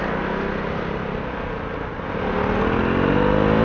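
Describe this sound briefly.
KTM 390 Duke's single-cylinder engine under acceleration, pulling up through the gears.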